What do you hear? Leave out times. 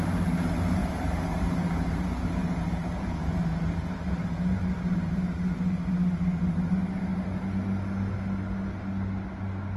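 Irish Rail diesel multiple unit pulling away from the platform.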